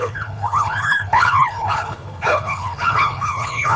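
A sled dog team yelping and barking, many dogs at once in overlapping high-pitched yips as they are brought up to the start line, over a steady low hum.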